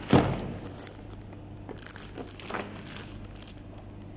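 Plastic courier mailer bag crinkling and rustling as it is handled and turned over, with one louder thump about a third of a second in and a few short rustles later on.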